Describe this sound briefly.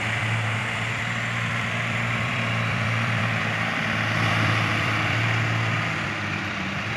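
Diesel engines of several New Holland tractors running while levelling and ploughing a field.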